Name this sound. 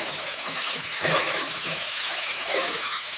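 frying food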